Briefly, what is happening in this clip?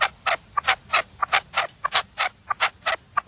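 Red-legged partridge calling.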